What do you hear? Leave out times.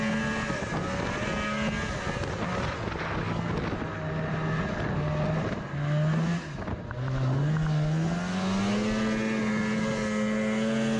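Yamaha Enticer snowmobile's two-stroke engine revving hard and working under load on a steep climb.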